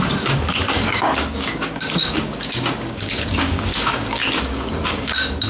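Chopsticks and other eating utensils clicking and clinking irregularly against ceramic plates and bowls at a meal, with eating sounds.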